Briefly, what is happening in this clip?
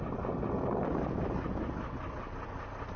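Wind buffeting the microphone over the low, steady rumble of a small boat on the open sea.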